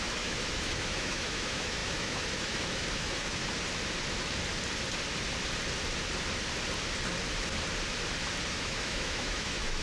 19:21 Berlin Bürknerstr., backyard window - Hinterhof / backyard ambience